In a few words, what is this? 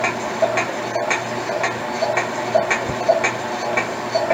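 ticking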